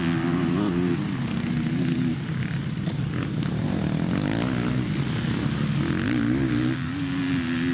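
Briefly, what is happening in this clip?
Motocross bikes racing on the track, their engines revving up and falling back as the riders open and close the throttle.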